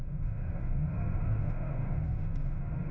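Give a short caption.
Off-road vehicle engine running steadily under load while driving over a dirt course, heard from on board as a loud, continuous low rumble.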